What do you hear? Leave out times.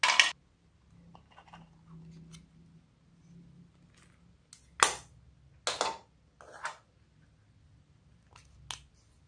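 Glossy slime being stretched and pressed by hand, giving off sharp pops and crackles at irregular moments.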